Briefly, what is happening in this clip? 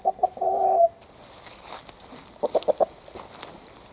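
Rooster clucking.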